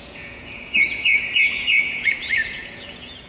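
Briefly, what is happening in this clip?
Birds chirping and calling in a steady birdsong ambience.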